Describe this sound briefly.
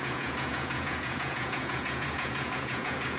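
V-bottom paper bag making machine running: a steady motor hum under a fast, even clatter of its mechanism as it forms paper bags.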